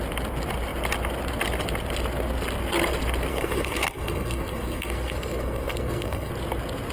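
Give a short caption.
Mountain bike rolling over a rough gravel dirt track: a steady low rumble of tyres on stones and wind.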